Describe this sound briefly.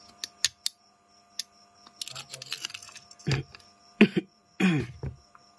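Small clicks, taps and a scraping rustle of a Realme 5 smartphone's motherboard being handled, unclipped and lifted out of its housing.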